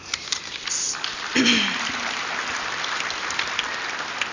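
A large auditorium audience applauding, the clapping filling in about one and a half seconds in and holding steady, with a brief voice from the crowd as it starts.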